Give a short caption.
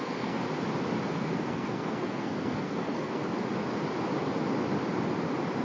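Sea surf washing onto a beach: a continuous, even hiss of breaking waves with no single wave standing out.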